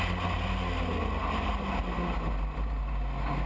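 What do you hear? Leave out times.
Racing car engine heard from the open cockpit at race pace, its pitch climbing through the revs and dropping sharply at gear changes.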